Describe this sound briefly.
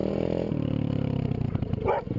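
Zongshen 125cc pit bike's single-cylinder four-stroke engine being ridden, revving up and down repeatedly as the throttle is opened and closed.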